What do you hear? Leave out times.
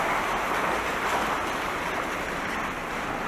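Steady rushing hiss of a bicycle's tyres rolling over wet, puddled pavement.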